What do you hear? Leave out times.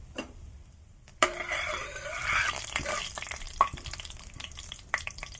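Whole spices (cumin seeds, bay leaf, black cardamom, clove, black peppercorns, cinnamon) sizzling in hot oil in a stainless-steel kadhai for a tadka.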